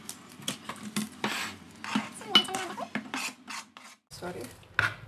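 Kitchen knife knocking and scraping on a plastic cutting board among chopped parsley, in irregular strokes, then parsley being scraped off the board into a glass bowl.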